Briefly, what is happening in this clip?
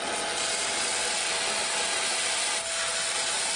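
Oxy-fuel cutting torch cutting through sheet steel.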